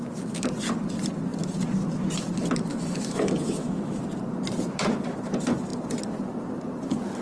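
A handful of light plastic-and-metal clicks and taps as fingers work the yellowed plastic linkage clip on a car door's outside handle and lock cylinder, trying to ease it off, over a faint steady low hum.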